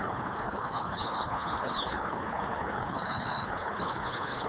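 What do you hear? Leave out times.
Small birds chirping in three short bouts of quick, high, downward-sliding chirps over a steady background hiss.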